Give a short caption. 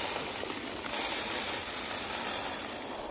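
Whole chickens roasting on spits over glowing charcoal, sizzling and hissing as they cook.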